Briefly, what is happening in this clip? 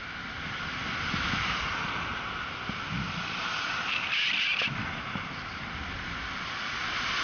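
Wind noise on the microphone of a camera riding an e-bike through town traffic. A rushing hiss swells and fades several times as cars pass.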